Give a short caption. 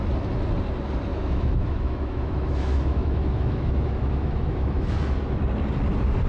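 Steady rolling and wind noise from riding a Onewheel GT electric one-wheeled board over pavement, heavy at the low end.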